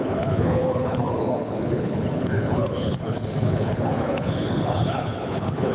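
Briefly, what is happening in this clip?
Several basketballs bouncing on a hardwood gym floor during a shootaround, with voices talking and calling out in a large, echoing gym.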